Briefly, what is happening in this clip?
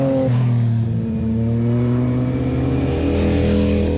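Motorcycle engines revving and riding past one after another on a winding road, about four pass-bys, the engine pitch rising and falling as they shift and go by.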